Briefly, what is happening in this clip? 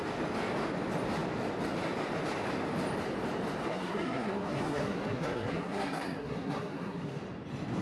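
R160 subway train leaving the station, its cars rolling past on the rails in a loud, steady rumble with many short clicks from the wheels over the track.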